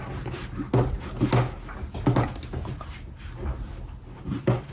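Melgeek Pixel mechanical keyboard with Melgeek's own Pixel T tactile, non-clicky switches being typed on at random: irregular, scattered keystroke clacks, some in quick pairs, the loudest about a half and four seconds in.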